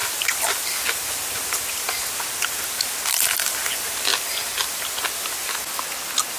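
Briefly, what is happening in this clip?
Crunchy bites and chewing of deep-fried battered shrimp and chicken: scattered sharp crunches.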